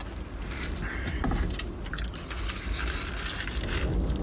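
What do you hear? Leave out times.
Brisket sandwich being eaten: its foil wrapper crinkles in the hand amid close chewing.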